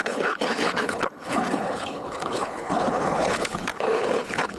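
Skateboard popping up onto a concrete ledge with a loud clack about a second in, then its trucks grinding along the ledge edge in a steady scrape, with a few more sharp clacks near the end.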